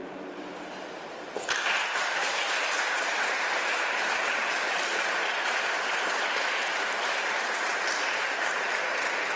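A mixed choir's last chord dies away, then audience applause breaks out suddenly about one and a half seconds in, holds steady and eases off near the end.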